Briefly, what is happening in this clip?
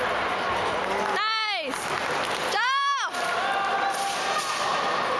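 Crowd chatter echoing in a large sports hall.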